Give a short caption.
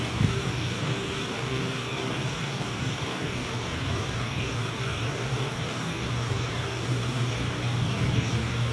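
Steady room background noise, a low hum under an even hiss, as of fans or air-conditioning running.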